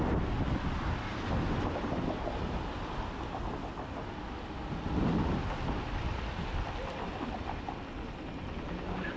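Gusty wind rumbling on the microphone over the hiss of traffic on wet streets. A low, steady engine-like hum joins in during the second half.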